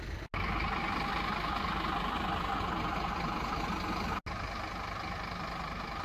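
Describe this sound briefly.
Scania P310 fire truck's diesel engine idling steadily.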